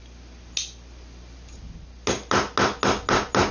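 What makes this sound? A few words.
hammer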